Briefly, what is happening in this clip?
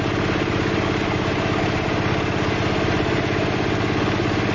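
An engine running steadily at an even speed, over continuous splashing and churning water from pangasius catfish thrashing at the surface to take feed.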